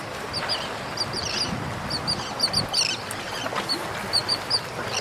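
Waterbirds calling, many short high calls following one another in quick runs over a faint background.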